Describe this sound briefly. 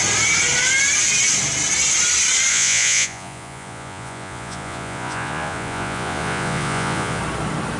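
The startup tune of a Vertu A8 (V403) clone feature phone plays through its small, tinny speaker as it boots. The tune is bright.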